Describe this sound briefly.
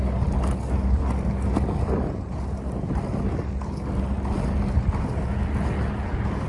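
Steady rumble of road vehicles with wind noise on the microphone.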